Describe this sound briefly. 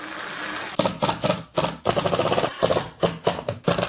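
Ryobi impact driver hammering in rapid strokes as it drives screws into 3D-printed holders on a wall board.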